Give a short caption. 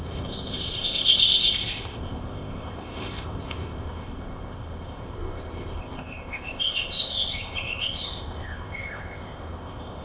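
Songbird singing.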